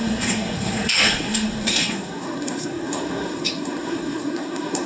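Kitchen knife cutting almonds into small pieces, making a few sharp metallic clicks against a small steel bowl, the loudest about a second in, over a low steady hum.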